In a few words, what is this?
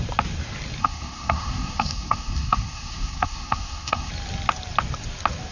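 clicking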